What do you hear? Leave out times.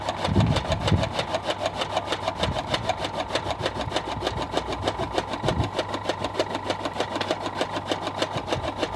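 Electric chaff cutter (fodder chopper) running steadily, its blades chopping green fodder in a rapid, even rhythm over a steady motor hum.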